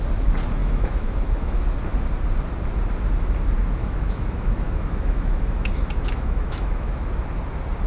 Taitung City, Taiwan - winds
Sound produced by the wind branches, Horsetail Tree, The distant sound of the waves, Dialogue among the tourists, Binaural recordings, Zoom H4n+ Soundman OKM II ( SoundMap2014016 -12)
Taitung County, Taiwan